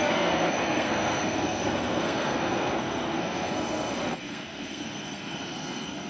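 Turbofan engines of a Boeing 747-400 running close by: a loud, steady roar with a thin high whine. About four seconds in, it drops abruptly to a quieter, more distant jet engine sound.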